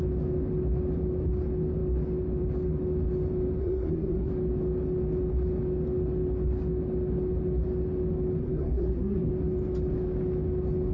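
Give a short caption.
Airbus A320's turbofan engines running at taxi power, heard from inside the cabin over the wing: a steady drone with a constant hum tone and a low rumble.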